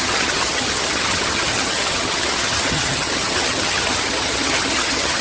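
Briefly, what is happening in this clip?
Small waterfall pouring down a rock face onto stones: a steady, hissing rush of falling water.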